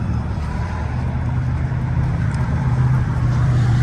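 Land Rover LR2's 3.2-litre inline-six idling steadily, a low hum that grows slowly louder.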